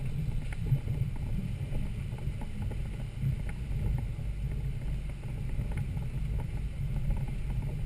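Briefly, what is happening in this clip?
Toyota Land Cruiser FZJ80's 4.5-litre straight-six running low and steady as the truck crawls along a rough off-road trail, with scattered light knocks and rattles.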